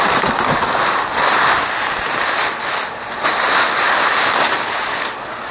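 Rustling, crinkling and handling noise from rummaging through trash in a dumpster, with a few sharper crackles about one and a half, three and a half and four and a half seconds in.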